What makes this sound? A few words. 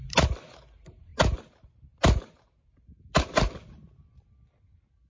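pistol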